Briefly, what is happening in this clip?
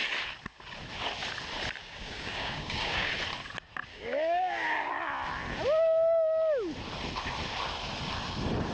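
Skis scraping and carving down a steep slope of soft spring snow.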